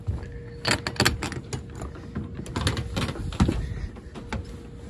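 Irregular clicks and knocks of hard objects being handled, bunched about a second in and again around three seconds, over a faint steady hum.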